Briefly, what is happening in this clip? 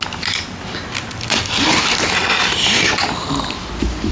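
Plastic bags of furniture screws and fittings and cardboard packaging crinkling and rustling as hands rummage in an opened flat-pack box.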